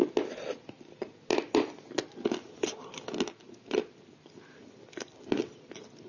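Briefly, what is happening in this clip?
Someone bites and chews crunchy chunks of edible Ural clay close to the microphone.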